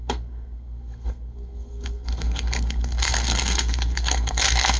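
Foil baseball-card pack wrapper being torn open and crinkled, the crackling building from about two and a half seconds in. Before that come a few light clicks of cards being handled.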